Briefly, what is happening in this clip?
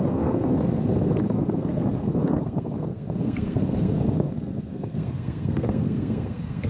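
Wind buffeting the microphone: a gusty low rumble that swells and drops unevenly throughout.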